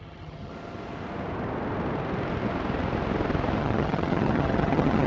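A deep rushing rumble with no clear pitch that swells steadily louder, fading in from near silence: the opening of a dark ambient soundtrack.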